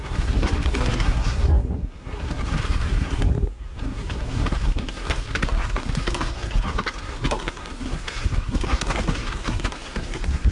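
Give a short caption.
Mountain bike descending a dirt trail at speed: wind rumbling on the microphone over a dense clatter of tyres on dirt and rock and the bike rattling.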